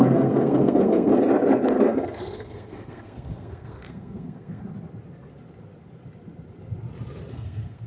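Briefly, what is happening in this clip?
Automatic tunnel car wash heard from inside the car: a loud rush of water spray and wash equipment working over the roof and windshield.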